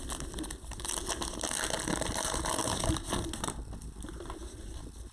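Trading cards rustling and sliding against each other as gloved hands shuffle through a stack, in a cluster of soft scrapes from about a second in to nearly four seconds in.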